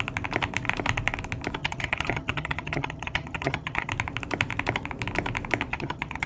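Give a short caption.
Fast, continuous typing on a Tofu65 2.0 mechanical keyboard: lubed Gateron Oil King linear switches on an aluminium plate, tape-modded, with Cement Grey PBT keycaps.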